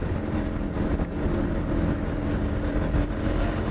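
KTM Duke 200's single-cylinder engine running steadily at cruising speed, heard from the rider's seat over a strong wind rumble on the microphone.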